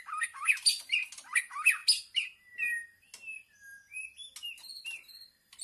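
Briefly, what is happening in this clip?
White-rumped shama (murai batu) calling in bursts of quick sharp chirps and harsh squawks, with short pauses between runs. It is the female's lure call, used to bring a male into breeding condition.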